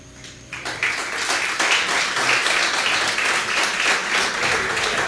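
The last sustained notes of a small acoustic ensemble fade out, and about a second and a half in an audience breaks into applause that keeps going.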